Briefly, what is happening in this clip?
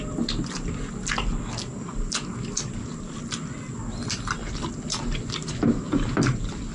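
Close-up eating sounds from two people: wet chewing and lip smacks on chicken and rice, an irregular run of sharp mouth clicks.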